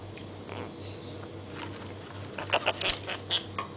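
Lovebird scrabbling in and out of a cardboard tube on a hard floor: a burst of quick sharp scratches and taps from its claws and beak on the card, clustered about three seconds in.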